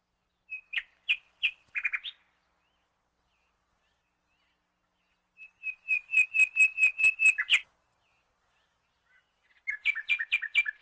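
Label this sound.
bird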